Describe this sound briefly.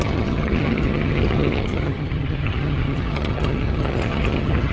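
Mountain bike rolling fast down a gravel road: tyres crunching and crackling over loose stones, with the bike rattling and wind buffeting the action-camera microphone.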